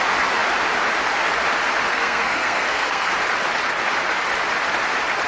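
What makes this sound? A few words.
applause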